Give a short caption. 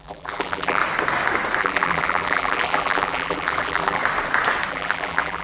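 Audience applauding.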